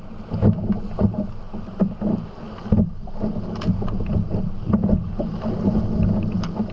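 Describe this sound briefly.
Canoe running down riffles and small rapids: river water rushing and splashing around the hull, with frequent small knocks and slaps against the boat.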